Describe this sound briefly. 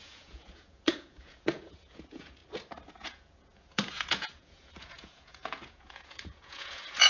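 Plastic bag crinkling and dry pet food rattling into a stainless steel bowl, with scattered clicks and knocks of handling.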